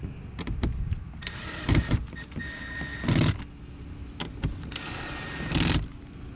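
Cordless drill-driver driving three Phillips screws into the plastic of a car's interior door handle assembly: three short whirring runs of about a second each, each ending louder as the screw seats.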